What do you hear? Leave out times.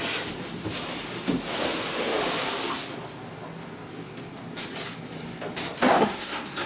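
Polystyrene foam packing inserts being worked loose and lifted out of a large cardboard TV carton: irregular rubbing and scraping of foam against cardboard, with a few louder bumps.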